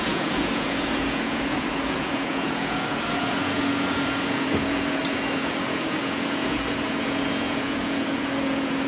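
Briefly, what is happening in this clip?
Robot vacuum cleaners, iRobot Roombas among them, running together.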